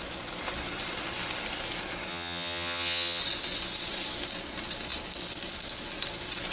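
Hot wok sizzling faintly, then a louder, crackling sizzle about two and a half seconds in as vegetable oil is poured into it.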